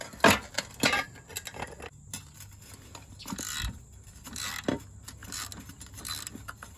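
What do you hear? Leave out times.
Socket ratchet clicking in quick, uneven runs as a Kroil-soaked, rusted nut is backed off an exhaust manifold stud.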